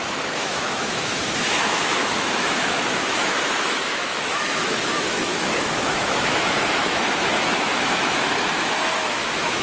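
Mediterranean surf: small waves breaking and washing up a sandy beach, a steady rush of surf that swells a little now and then.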